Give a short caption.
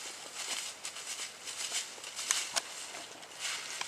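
Close, uneven rustling, crackly and pitched high, with a few sharp clicks.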